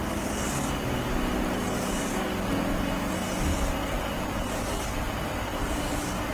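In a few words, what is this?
marker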